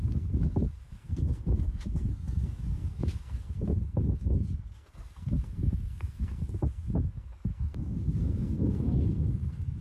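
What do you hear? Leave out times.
Footsteps over brick rubble and debris, with many short sharp clicks and knocks, under loud gusty wind buffeting the microphone.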